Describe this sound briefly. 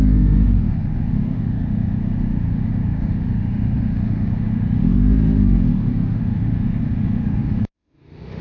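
Yamaha MT-09 SP's inline three-cylinder engine running at low revs.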